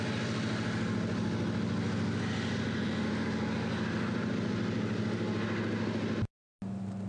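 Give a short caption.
Conrail diesel freight locomotives running past with a steady engine rumble under a loud rush of train and wheel noise.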